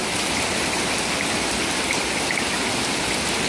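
Steady heavy rain falling on a wet wooden deck and the ground beside it, with a few small drips ticking.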